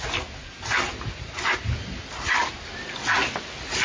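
Milk squirting by hand from a cow's teat into an enamel bucket: short hissing squirts in a steady rhythm, about one every 0.8 seconds, roughly five in all.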